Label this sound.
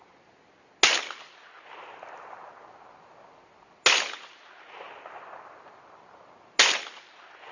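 gunshot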